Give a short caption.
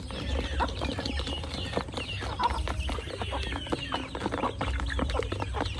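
A flock of chickens clucking while feeding, with many quick taps from beaks pecking at a plastic feed dish.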